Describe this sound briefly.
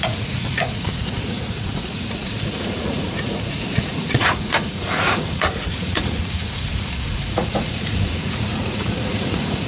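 Steaks sizzling on a hot grill, a steady hiss.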